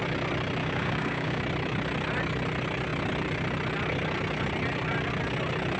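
Fishing boat's engine running steadily, a loud, even drone heard from on board.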